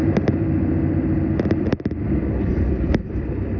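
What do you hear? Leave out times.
Inside a Mercedes-Benz Citaro city bus on the move.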